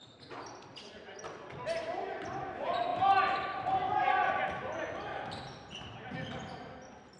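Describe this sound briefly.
Basketball being played in a gym.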